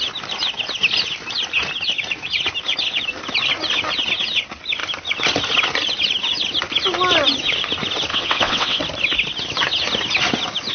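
A brood of baby chicks peeping constantly while they feed on worms: many short, high, falling peeps overlapping without a break.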